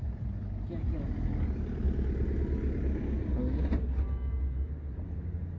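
Low steady rumble of a motor vehicle engine running, with faint voices over it.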